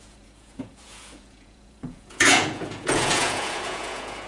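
Lower metal oven door of an old enamelled Wincroft gas cook stove being pulled open, after a few faint clicks: a sudden scraping clatter about halfway through, then a noisy rush that slowly fades.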